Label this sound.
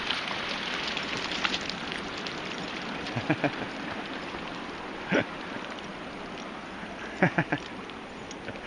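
water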